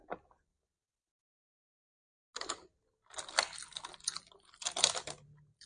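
Fingers digging through rice and food in a cardboard takeaway box: crackly rustling and clicking in a short burst about two and a half seconds in, then a longer stretch of about two and a half seconds. Faint chewing sounds at the start.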